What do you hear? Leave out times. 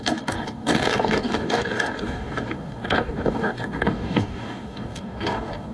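Jointed segments of a 3D-printed articulated plastic toy clicking and rattling against each other as it is bent and handled, with a few sharp, louder clicks.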